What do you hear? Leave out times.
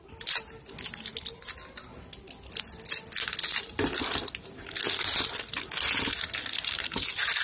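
Clear plastic wrapping being torn and crinkled off a new, unopened slime tub.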